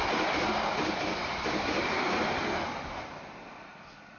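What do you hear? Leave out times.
A CC 206 diesel-electric locomotive's horn sounds one long blast of several notes at once.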